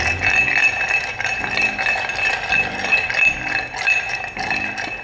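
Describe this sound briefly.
Ice cubes clinking against a glass mixing glass as a long bar spoon stirs a cocktail over ice to chill and dilute it: a quick, steady run of light clinks.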